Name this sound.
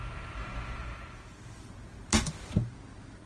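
mouse click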